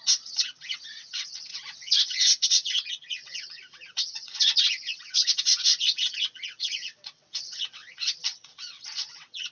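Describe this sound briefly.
A flock of budgerigars chattering and warbling: a dense, ceaseless run of high chirps and twitters that swells into busy spells and eases off again.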